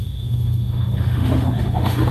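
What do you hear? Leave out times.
Crickets trilling steadily in the night.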